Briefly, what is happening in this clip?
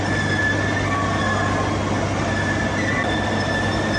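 Large old engine lathe turning a steel roller, its cutting tool scraping along the steel with a steady high whine over the machine's running hum.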